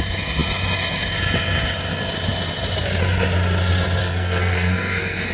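Kubota combine harvester running as it reaps rice: a steady low engine drone with faint higher whining tones, growing slightly louder about halfway through.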